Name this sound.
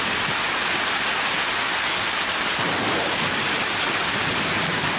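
rain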